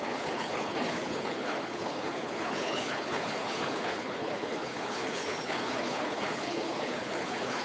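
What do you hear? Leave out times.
Container freight train's wagons rolling past on the adjacent track: steady wheel-on-rail noise throughout.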